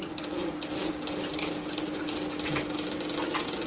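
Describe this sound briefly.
A person eating soup from a stainless steel bowl: scattered light clicks of a metal spoon against the bowl and soft wet eating sounds, over a steady hum.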